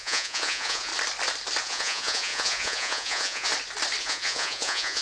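Audience applauding, many hands clapping at once, over a steady low hum.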